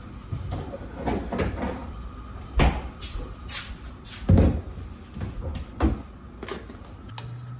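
Kitchen handling sounds: scattered knocks, clunks and clicks of cupboards and cookware, the loudest a little past halfway. A low steady hum comes on near the end.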